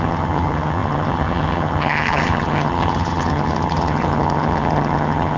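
Wind rumbling on an action-camera microphone over water lapping against a plastic fishing kayak's hull. A brief sharper sound comes about one and a half seconds in.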